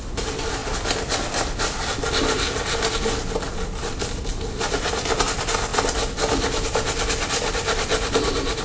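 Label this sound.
razor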